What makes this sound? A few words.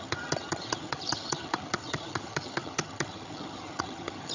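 clicks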